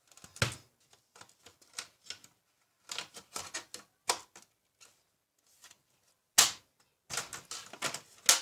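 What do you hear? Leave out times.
Plastic front bezel of an HP 1740 LCD monitor being fitted and pressed onto the panel frame: scattered sharp clicks and knocks.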